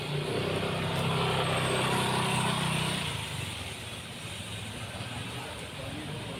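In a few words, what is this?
street noise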